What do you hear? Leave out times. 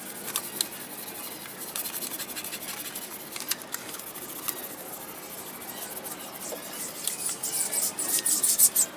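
A damp cloth scrubbing the rust-stained metal soleplate of an electric iron.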